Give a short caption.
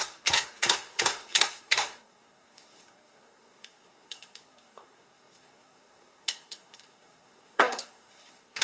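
Wooden pestle pounding chili peppers and garlic in a clay mortar.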